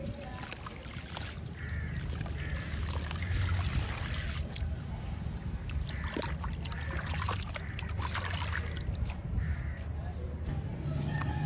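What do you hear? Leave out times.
Hands crumbling a large gritty sand-cement chunk over a tub of water, with loose grit trickling into the water and the wet chunk dunked and sloshed. There are scattered sharp crunches.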